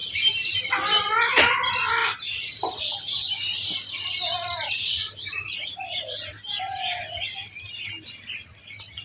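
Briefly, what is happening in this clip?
Birds chirping and calling throughout.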